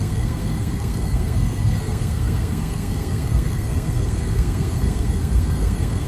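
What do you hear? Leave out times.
Steady low rumble of a Union Pacific auto-rack freight train rolling through a grade crossing, muffled through a stopped car's cabin.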